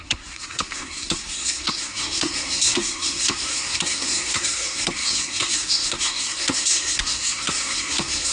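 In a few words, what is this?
sieve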